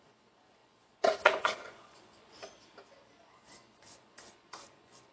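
Kitchen things being handled: a short burst of three or four rattling knocks about half a second in, then a few light clicks and taps.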